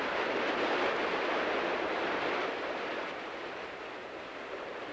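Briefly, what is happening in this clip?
Whitewater rapids rushing, a loud, steady wash of water noise.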